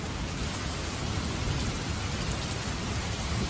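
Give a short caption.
Heavy rain falling steadily.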